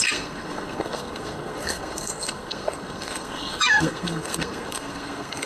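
Baby macaque giving two short, high-pitched squealing calls: one just after the start that rises and wavers, and one about three and a half seconds in that slides down in pitch. Faint clicks of chewing and handling sit underneath.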